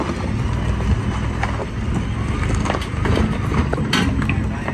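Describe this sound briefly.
A pickup truck crawling slowly over a rocky trail: a low engine rumble with tyres crunching and knocking on loose stones.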